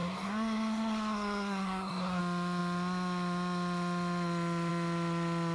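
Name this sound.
chainsaw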